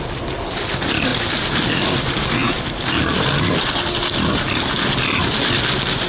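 A herd of black Iberian pigs grunting softly and irregularly.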